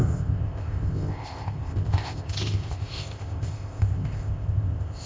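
Picture-book pages being turned by hand: paper rustling and sliding in a few soft swishes, over a steady low hum.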